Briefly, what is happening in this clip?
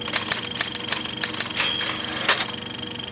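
Typewriter keys clacking in irregular strikes.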